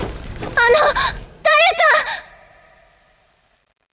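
A high, wavering voice from an anime soundtrack gives two short cries about a second apart, over a faint low rumble.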